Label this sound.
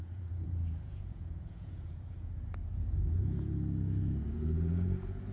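truck engine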